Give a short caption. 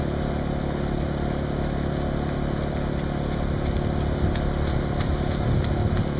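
An engine runs steadily at idle with a constant low hum.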